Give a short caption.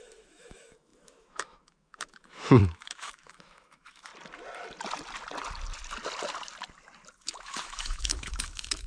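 Water splashing and sloshing at the river's edge, mixed with handling noise.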